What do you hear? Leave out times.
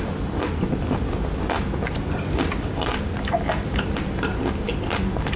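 Close-miked chewing of a La Cremeria Almond ice cream bar's chocolate-and-almond coating.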